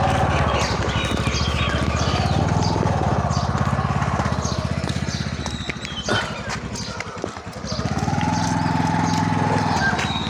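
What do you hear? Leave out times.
Indistinct voices over a low steady hum, with scattered sharp clicks.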